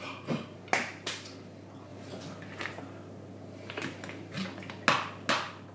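A few sharp knocks and taps of kitchen utensils being handled, three around half a second in and two louder ones near the end.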